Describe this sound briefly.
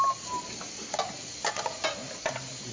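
Kitchen clatter: scattered sharp clinks of steel utensils and dishes over a steady frying hiss.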